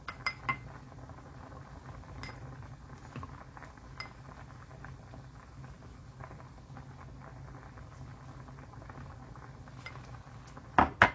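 Doenjang stew boiling hard in an earthenware ttukbaegi pot, a steady bubbling, while a wooden spoon skimming off the foam clicks against the pot now and then. Two loud knocks come close together near the end.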